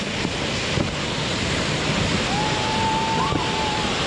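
Ground fountain fireworks (flower pots) spraying sparks with a steady, loud rushing hiss. About halfway through, a thin whistle-like tone holds for a second and a half.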